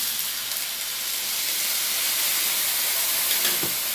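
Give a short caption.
Chicken pieces sizzling in a hot stainless steel wok.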